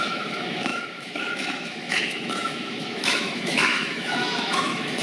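Reverberant ambience of a large indoor tennis hall: a steady background hum with a few scattered, echoing knocks and faint distant voices.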